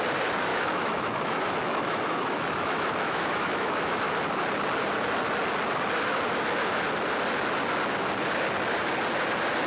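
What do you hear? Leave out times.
Onboard sound of a Factory Five Racing Challenge car, its Ford V8 held at full throttle down a long straight, mixed with heavy wind rush over the open cockpit.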